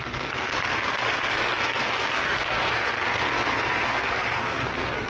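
Crowd applauding, a dense patter of clapping that starts suddenly and fades out near the end.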